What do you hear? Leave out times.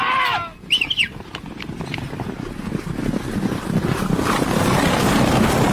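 A horse whinnies with a falling neigh, gives a short high call.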